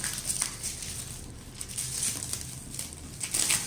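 Thin plastic wrapping crinkling and crackling in irregular bursts as it is peeled off a cardboard drone box, loudest near the end.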